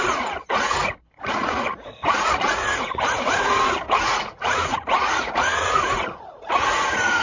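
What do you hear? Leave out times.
Battery-powered radio-controlled truck's electric motor and gears whining, the pitch rising and falling with the throttle as it drives through snow.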